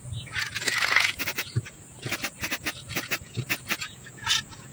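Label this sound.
spray can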